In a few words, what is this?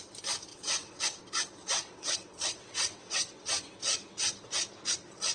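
grater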